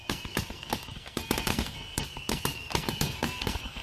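Aerial firework shells bursting in a rapid barrage: a quick, irregular run of sharp bangs and crackles that grows denser toward the end.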